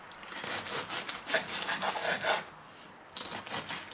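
A knife sawing through a crusty cheese-topped bread roll on a wooden cutting board: a run of sawing strokes through the crust, a short pause, then a few more strokes.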